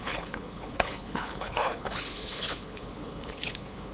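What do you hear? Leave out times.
A soldering iron and wire being worked on the terminal of a small LED circuit board on cardboard: small clicks and scrapes.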